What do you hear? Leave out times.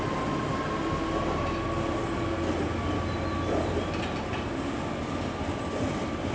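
DB Cargo Class 66 diesel-electric freight locomotive, its two-stroke V12 diesel running, passing close by with a long train of container wagons.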